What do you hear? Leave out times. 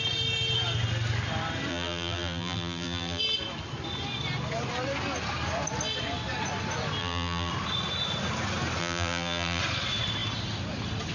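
Busy street ambience of voices and traffic.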